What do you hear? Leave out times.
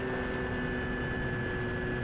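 Motors and propellers of a C-54 model airplane heard from a camera on board: a steady drone of several held tones over rushing wind.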